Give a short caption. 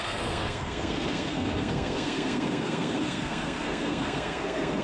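Snowboard sliding and carving over packed snow, with wind rushing over the pole-mounted camera's microphone: a loud, steady roar and scrape.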